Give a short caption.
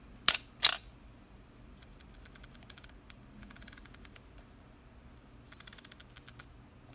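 Asahi Pentax SV mechanical SLR worked by hand: its cloth focal-plane shutter firing with sharp clicks, several coming in close pairs. Softer spells between the clicks are the film-advance lever being wound and the camera being handled.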